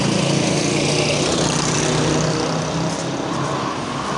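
A motorcycle and a motorcycle rickshaw driving past close by. Their small engines grow louder to a peak about one and a half seconds in, then fade as they move away.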